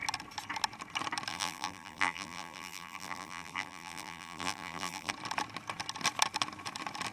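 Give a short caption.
Continuous dense rattling and clicking of a mountain bike and its Springer dog-bike attachment rolling along a paved road, with harness and collar hardware jingling as two dogs run alongside.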